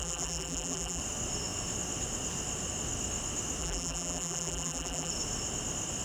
Soundscapes > Urban
250827 2938 PH Quiet night in a Filipino suburb
Quiet night in a Filipino suburb. I made this recording at about 2:00AM, from the terrace of a house located at Santa Monica Heights, which is a costal residential area near Calapan city (oriental Mindoro, Philippines). One can hear insects (mostly crickets as well as a slight hum, probably from the neighbours’ air conditioner. In the distance, dogs barking, geckos from time to time, some vehicles passing by, and in the second part of the file, some roosters slowly waking up. At #11:48, probably a bat flying over ? (please confirm if you know !) Recorded in August 2025 with an Olympus LS-P4 and a Rode Stereo videomic X (SVMX). Fade in/out applied in Audacity.
ambience, atmosphere, barking, bat, Calapan-city, calm, crickets, distant, dog, dogs, field-recording, gecko, general-noise, insects, night, Philippines, quiet, rooster, roosters, soundscape, suburb, suburban, vehicles